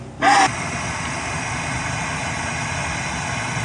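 A woman's single sharp gasping sob about half a second in, followed by a steady, even hiss that cuts off abruptly at the end.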